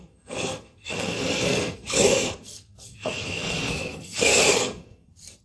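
GMade R1 RC rock crawler's electric motor and geared drivetrain whirring in a string of short bursts, each under a second, as the throttle is blipped on and off.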